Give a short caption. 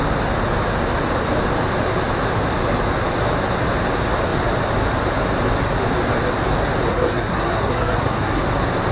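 Steady rushing noise with a low hum underneath, from a river cruise boat's engine running and water moving around the hull in a lock chamber.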